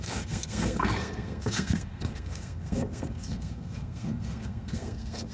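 Fingers rubbing a sheet of paper over rusty steel body panel to trace a pattern: an uneven scratchy rustling of paper on rough metal, with a few sharper ticks.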